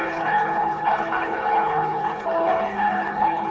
Lucca, Province of Lucca, Italy - Soundwalk
15 May 2016, ~11:00